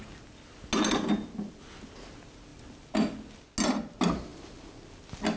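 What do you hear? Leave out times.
Metal wrenches clicking and clinking on a 10 mm bolt and lock nut as the nut is tightened, in a string of separate clicks with a few short rattling bursts.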